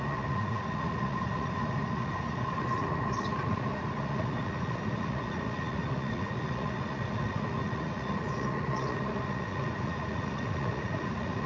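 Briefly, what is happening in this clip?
Vertical milling machine running with a ball end mill cutting into a hardened broken rocker-cover bolt in a motorcycle cylinder head. It makes a steady high whine over a rumble.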